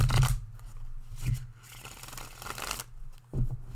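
A deck of tarot cards being riffle-shuffled: the dense riffle runs out about half a second in, followed by softer rustling and flicking of the cards being handled, and a soft knock near the end as the deck is squared.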